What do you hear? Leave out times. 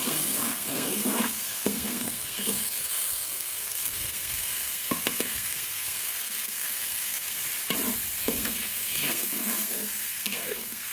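Red chilli-paste sauce, just thinned with a little water, sizzling and bubbling in a metal wok. A metal spatula stirs and scrapes across the wok in irregular strokes, with a few sharper metallic scrapes.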